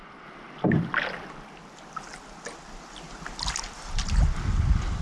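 Canoe being paddled on a river: a sharp knock about a second in, then the light splashing and dripping of paddle strokes in the water, with low rumbling toward the end.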